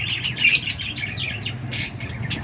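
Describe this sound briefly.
Small caged parrots chirping and calling in irregular bursts of short, sharp, high chirps and screeches, with a few lower curved calls now and then.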